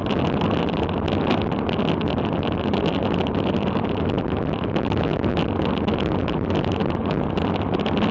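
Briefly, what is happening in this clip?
Wind rushing over the microphone of a bicycle-mounted action camera at racing speed: a steady, loud rush with frequent short crackles.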